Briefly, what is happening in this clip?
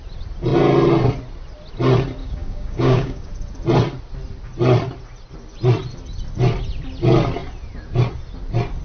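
Male white lion roaring.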